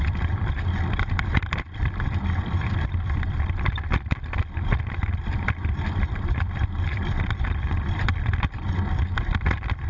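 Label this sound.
wind noise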